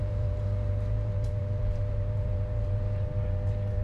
Tkalski prehod, Maribor - Pozor! Visoka napetost! Smrtno nevarno!